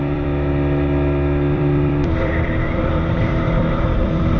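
Outboard motor of a small speedboat running steadily at speed. About two seconds in, the sound changes abruptly to a louder mix of the engine with rushing water and wind.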